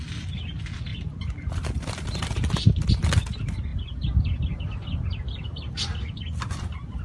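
Zebra dove flapping its wings inside its cage in several short bursts, loudest about two and a half seconds in, as it shies away from a hand held out to feed it: the bird is afraid to eat from the hand.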